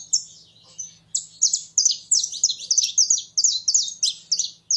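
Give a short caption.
Saffron finch singing.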